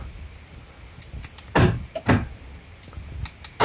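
Sharp mechanical clicks of a car door's lock mechanism: two single clicks about two seconds in, then a louder quick clatter of clicks near the end.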